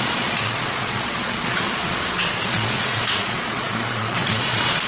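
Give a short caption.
Phanstar single-system, 52-inch computerized flat knitting machine for collars, running as its carriage travels across the needle bed. It makes a steady mechanical clatter with frequent sharp clicks and a few longer swells of noise.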